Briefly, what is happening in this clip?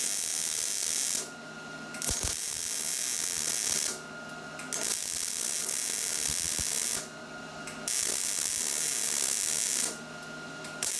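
Wire-feed welder arc crackling as a bracket is welded onto a steel exhaust muffler.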